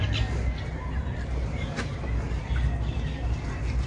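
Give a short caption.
Birds chirping faintly and on and off over a steady low rumble.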